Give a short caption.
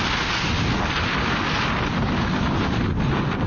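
Wind blowing hard across the microphone: a steady low rumble with hiss over it, with no break.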